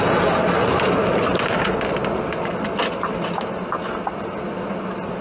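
Steady road and tyre noise of a car driving at motorway speed, heard from inside the vehicle on its dashcam, slowly getting quieter. A few sharp clicks and knocks break in, the loudest about a half and one seconds in.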